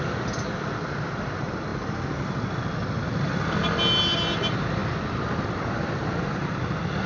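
Motorcycle riding in traffic, with a steady engine and road-noise hum. About three and a half seconds in, a vehicle horn toots once for under a second.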